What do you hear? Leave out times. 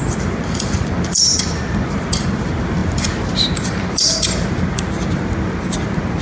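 Small clicks and scrapes of hands turning and tightening the screw joint that connects a flexible-tube inspection camera to its telescopic pole.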